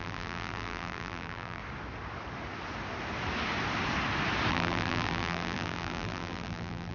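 Small ocean waves breaking on a sandy beach: a steady wash of surf that swells to a louder hiss of breaking whitewater about halfway through, then fades back.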